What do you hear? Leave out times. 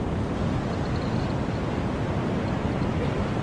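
Steady wash of shallow surf with wind, an even rushing hiss without breaks.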